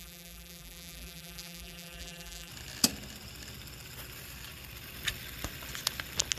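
Steady, faint whir of a 3D-printed pulse motor's magnet rotor spinning between its drive and pickup coils. A sharp click comes about two and a half seconds in, and a run of clicks follows near the end.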